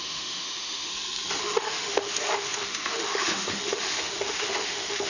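Diced vegetables sizzling as they fry in oil in a pan, stirred with a utensil that knocks and scrapes against the pan. The sizzle gets louder about one and a half seconds in, with a couple of sharp knocks soon after.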